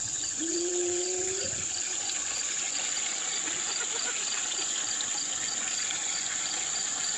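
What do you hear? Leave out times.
Forest night ambience.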